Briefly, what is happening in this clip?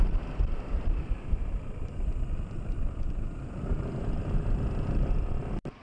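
Loud engine and wind noise of a moving road vehicle, heard from on board.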